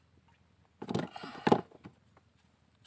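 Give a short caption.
Knocks, scrapes and rattles of a landed fish being handled in the bottom of a small wooden boat, with a landing net and a lip grip.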